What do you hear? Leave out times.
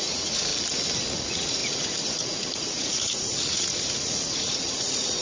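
Outdoor natural ambience: a steady noisy background with faint, steady insect-like high tones and scattered soft taps and rustles.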